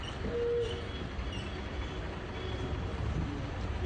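Bus-stand ambience: a steady low rumble of idling bus engines, with a short steady tone about half a second in.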